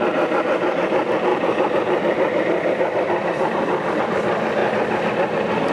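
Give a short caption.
Gauge 1 model steam locomotive running past with a freight train, its sound unit chuffing in a fast, steady rhythm.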